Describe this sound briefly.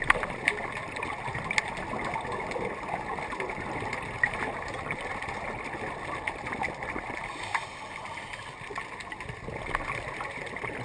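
Underwater noise heard through a dive camera's housing: a steady gurgling, bubbling hiss from scuba breathing, with many scattered short clicks.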